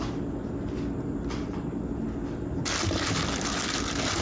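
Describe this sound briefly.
Food-handling sounds.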